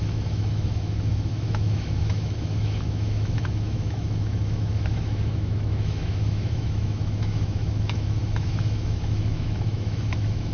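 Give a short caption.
Steady low drone of a ship's engine running, even throughout, with faint scattered clicks of a dog chewing meat.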